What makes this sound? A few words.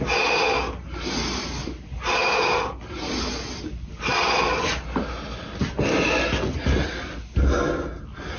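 breathing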